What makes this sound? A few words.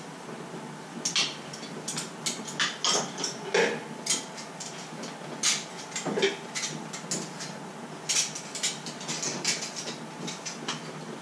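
dishes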